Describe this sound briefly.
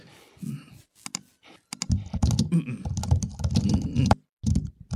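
Computer keyboard typing: scattered single key clicks.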